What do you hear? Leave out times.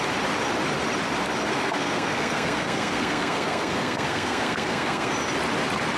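Steady rushing of a shallow forest stream.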